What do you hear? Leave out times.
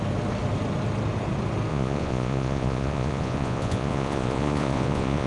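Interior noise of a moving double-decker bus: a steady low engine drone with a whine that slowly rises and falls as the bus changes speed.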